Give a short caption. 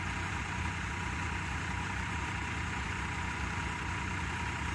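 Massey Ferguson 245 DI tractor's three-cylinder diesel engine running steadily under load, driving a coriander thresher. The thresher adds a constant whirring hiss as bundles of dried coriander are fed through it.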